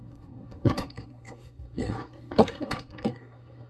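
LEGO plastic bricks clicking and knocking as hands handle and press pieces of the model's roof that have come loose, a handful of sharp clicks with the loudest a little past halfway.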